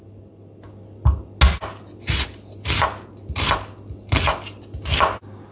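Chef's knife chopping garlic cloves and then cutting an onion on a wooden cutting board: about nine sharp knife strikes on the board, roughly one every two-thirds of a second, stopping about five seconds in.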